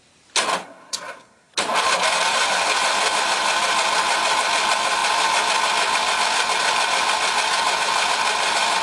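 Electric starter cranking a 16 HP Briggs & Stratton horizontally opposed twin for about eight seconds without the engine catching, then stopping. This is a cold first start after storage on full choke, and the long crank is probably from a carburetor emptied of fuel.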